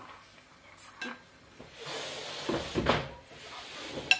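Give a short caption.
Ceramic plates and cutlery set down on a wooden dining table.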